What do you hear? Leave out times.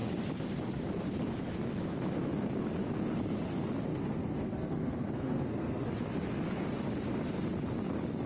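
Steady wind buffeting the microphone, over the wash of surf on a shingle beach.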